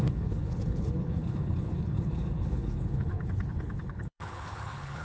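Low engine and road rumble heard inside a moving car's cabin, cutting off abruptly about three and a half seconds in.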